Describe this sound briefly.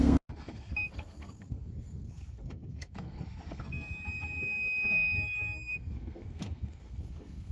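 Small fishing boat's engine running steadily while the boat is underway on open water.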